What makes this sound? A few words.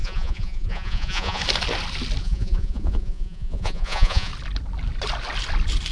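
fish splashing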